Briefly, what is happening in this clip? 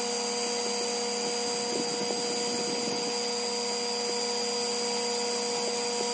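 XTOOL D1 Pro 40W diode laser running while it cuts plywood: a steady, fairly quiet hum with a few constant tones over a faint hiss.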